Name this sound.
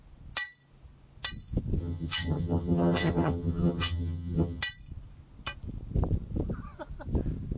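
hammer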